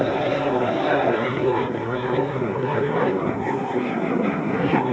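Electric ducted fan of a radio-controlled Odyssey jet (JETFAN-120 PRO with a HET Typhoon motor) running at near full throttle in flight. It makes a steady rushing jet-like noise that eases slightly about two seconds in.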